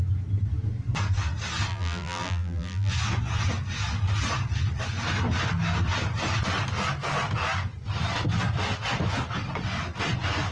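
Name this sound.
cloth wiping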